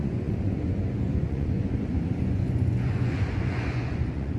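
Swollen Ciliwung river in flood, its fast brown current rushing as a steady low noise, with a higher hiss swelling about three seconds in.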